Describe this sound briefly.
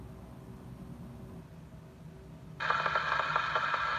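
Emergency scanner radio voice transmissions, thin and narrow-sounding.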